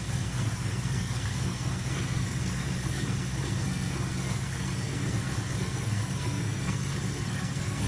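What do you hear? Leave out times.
Carbureted car engine running at a steady idle.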